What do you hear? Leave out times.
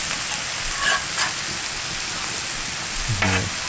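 Marinated chicken leg pieces sizzling on a hot flat metal griddle, a steady high hiss, with a few short sharp clicks and scrapes as metal tongs turn the pieces on the plate.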